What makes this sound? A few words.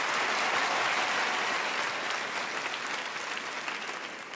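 applause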